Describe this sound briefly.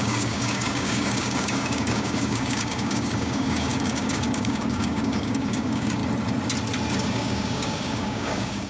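Ring die feed pellet mill running steadily as it presses feed into pellets, a continuous mechanical hum with a strong low tone.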